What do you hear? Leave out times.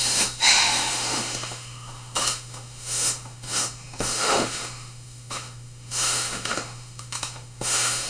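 Wrapper crinkling and tearing, with the dry crackle and snap of a freeze-dried vanilla ice cream sandwich being broken apart by hand onto a plate, in irregular bursts of rustling and crunching.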